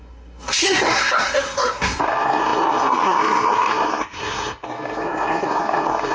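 A large dog growling in protest while its paw is scrubbed in a cup-style paw washer. A few short yips about half a second in, then a long steady growl with a short break in the middle, cut off abruptly near the end.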